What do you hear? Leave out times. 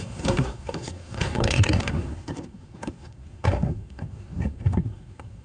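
Irregular knocks, bumps and rustling as a handheld camcorder is moved about aboard a small wooden sailboat.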